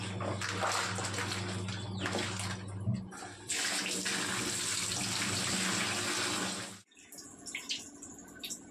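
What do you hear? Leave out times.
Tap water pouring into a plastic bucket and splashing as school bags are rinsed and swished by hand.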